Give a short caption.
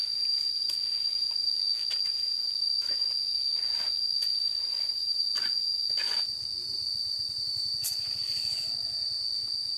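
Insects droning at one steady high pitch.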